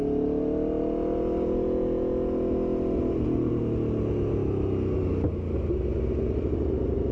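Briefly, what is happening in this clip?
Aprilia RSV4 Factory's V4 engine running under way at steady revs, with wind noise over the microphone.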